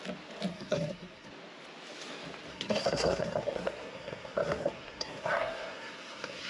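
Irregular rubbing, scuffing and knocking sounds as a nylon rope is knotted and pulled tight around an awning pole, over the steady rush of a nearby creek.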